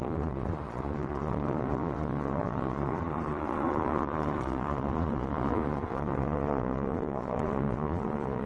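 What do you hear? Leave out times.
Twin jet engines of a Boeing 777 at takeoff thrust as it lifts off and climbs away.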